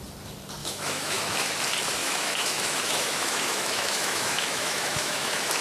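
A large seated audience applauding: many hands clapping together, starting about half a second in and then holding steady.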